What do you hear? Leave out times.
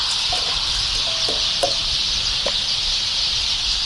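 Chickens clucking in short, repeated calls over a steady high chirring of insects.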